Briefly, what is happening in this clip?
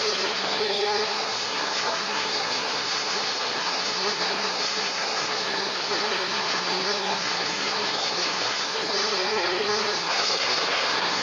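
Corrugated pipe production machinery running: a loud, steady mechanical hiss with a low hum from its electric motor and belt drive.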